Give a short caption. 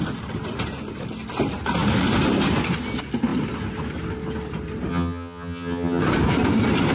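Caterpillar excavator running under load while its bucket and thumb grab, crush and drag an old car body.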